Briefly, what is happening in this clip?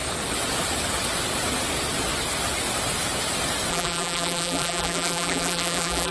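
Steady rainfall, an even hiss of many drops with no single drops or gusts standing out.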